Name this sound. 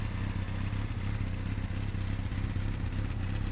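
motorcycle engine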